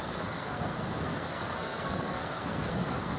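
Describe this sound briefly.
Steady wind buffeting the microphone over the wash of waves on the water, with no clear engine tone or sudden sounds.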